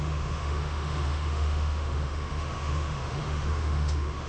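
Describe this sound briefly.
Fishing boat's engine running steadily under way: a continuous low drone with a wash of noise over it.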